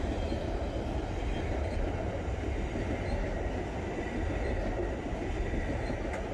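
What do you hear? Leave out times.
Covered pulp wagons of a freight train rolling past close by: a steady rumble and clatter of steel wheels on rail, with a faint high wheel squeal that comes and goes.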